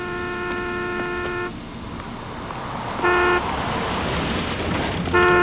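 Car horns honking: one long blast of about two seconds, then a short toot, then two quick toots in a row near the end. Under the later honks there is a rising hiss of traffic on a wet road.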